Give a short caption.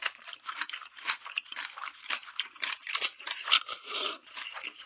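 Close-miked eating of spicy ramen noodles with chopsticks: continuous wet chewing with sharp mouth clicks, and a few short slurps as mouthfuls of noodles are drawn in.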